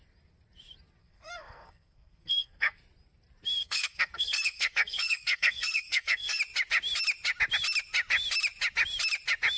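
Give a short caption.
Grey francolin calling.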